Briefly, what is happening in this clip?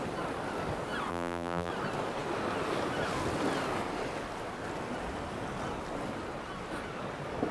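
Sea swell washing and breaking against rocks: a steady surf rush.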